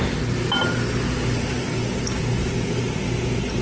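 Prosecco being poured from its bottle into a glass punch bowl, a steady splashing pour over a low hum. There is one glass clink a little under a second in.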